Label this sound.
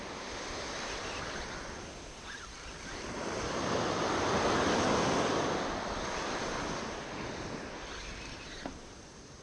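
ocean waves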